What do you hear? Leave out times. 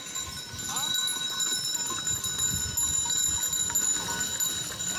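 Sugarcane-laden bullock carts going by, the bullocks' neck bells ringing over the rumble of the carts.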